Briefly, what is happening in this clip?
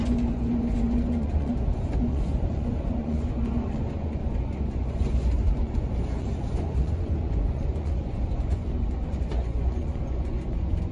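Scania K280CB Fencer bus, with a Scania DC07 (Cummins 6.7-litre) engine and ZF Ecolife gearbox, running, heard from inside the passenger cabin as a steady low rumble.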